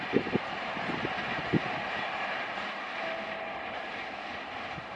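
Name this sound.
train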